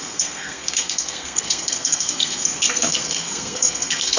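Mustard seeds crackling and popping in hot oil in a stainless steel pan as they are tempered. The crackle is faint at first, and the pops come thicker from about a second in.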